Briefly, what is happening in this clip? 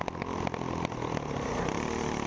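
Single-cylinder box stock go-kart engine at racing speed, heard from the driver's seat.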